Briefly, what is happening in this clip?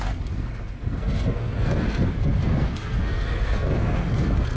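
Mountain bike riding over a rough dirt trail, heard through a handlebar-mounted camera: a steady low rumble of tyres and frame, broken by frequent rattles and knocks over bumps.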